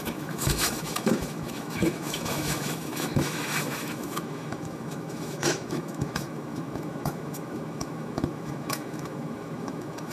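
Folding pocket knife cutting and scraping along packing tape on a cardboard mailing box, with scattered sharp clicks and knocks as the box and blade are handled; the loudest knock comes a little past halfway.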